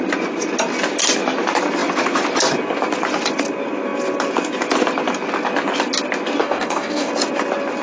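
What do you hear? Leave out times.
Irregular light metallic clicks and knocks.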